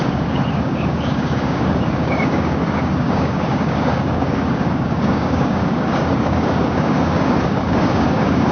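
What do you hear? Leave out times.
Harley-Davidson V-twin motorcycle cruising steadily at highway speed.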